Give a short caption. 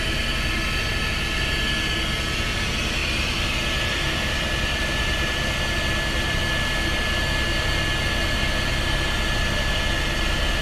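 Helicopter engine and rotor heard inside the cabin in flight: a steady drone with a constant high whine over a low rumble.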